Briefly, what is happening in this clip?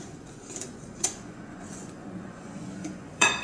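Kitchen utensils clinking and tapping against bowls and dishes: a dozen or so sharp, scattered clicks.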